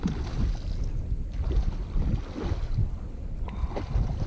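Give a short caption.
Wind buffeting the microphone in gusts, with water splashes from a hooked fish thrashing at the surface.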